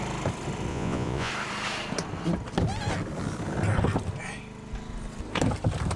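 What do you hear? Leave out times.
A small engine running steadily under a string of knocks, thumps and scrapes as freshly shot carp and catfish are handled and tipped out of a plastic trash can.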